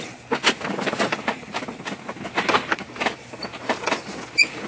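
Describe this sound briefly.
Rusty iron crank handle of an antique James Swan beam drill being twisted and worked on its shaft: faint scattered scrapes and clicks of metal on metal.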